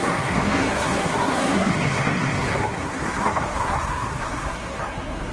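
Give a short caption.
DART 8100-class electric multiple unit passing on the rails.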